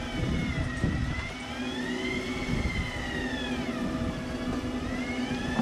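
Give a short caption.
Electric fishing reel winding in line under load.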